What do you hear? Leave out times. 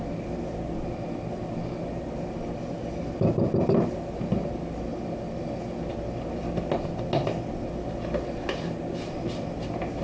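Kitchen utensils being handled at a countertop while cornstarch is measured onto sliced raw pork in a ceramic bowl.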